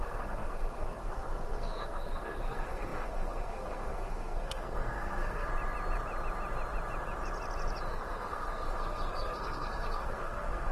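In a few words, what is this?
wild turkey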